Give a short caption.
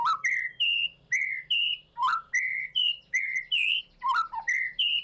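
White-rumped shama singing a fast run of loud whistled notes, many of them slurring downward.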